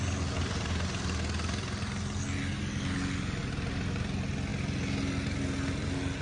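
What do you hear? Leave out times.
Farm tractor's diesel engine running steadily under way, heard from the driver's seat.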